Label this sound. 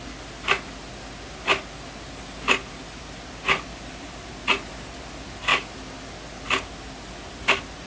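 wall clock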